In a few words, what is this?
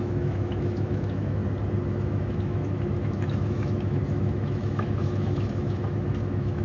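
frying food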